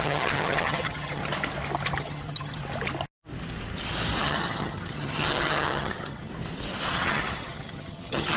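Small waves washing and lapping among jagged shoreline rocks. After a sudden break, a broom sweeps gravelly dirt and dry leaves in four long scraping strokes.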